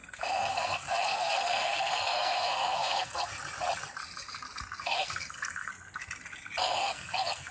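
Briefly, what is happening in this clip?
Battery-powered Plarail toy train running laps on plastic track, its small motor and gears whirring and the wheels rattling over the track joints.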